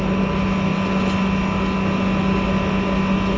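Steady, unchanging electrical hum over a faint hiss: room background noise.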